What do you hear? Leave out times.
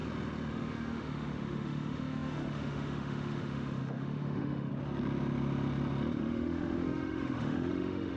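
Dirt bike engine running under load on a trail ride.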